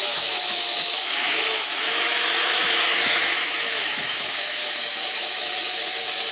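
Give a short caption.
Electric angle grinder running steadily with a high whine, its abrasive disc grinding a forged steel scissor blade.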